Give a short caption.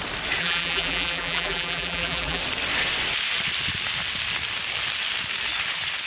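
Marinated fish pieces sizzling and crackling as they shallow-fry in hot oil on a flat iron pan, with more pieces laid into the oil one after another.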